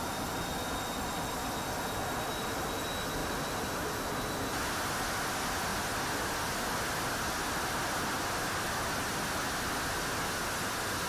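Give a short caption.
General Electric F110-GE-100 turbofan running on a test stand, a slightly rising turbine whine over the jet noise.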